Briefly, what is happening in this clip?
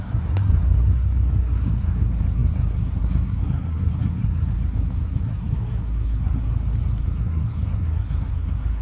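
Steady low rumble of a small boat's engine running under way, heard from on board.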